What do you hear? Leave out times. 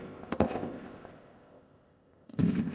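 Category 3 combination Roman candle firing.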